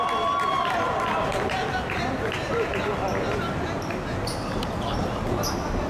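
Footballers shouting just after a goal, with one long held call in the first second, then short thuds of the ball and feet on a hard pitch scattered through the rest.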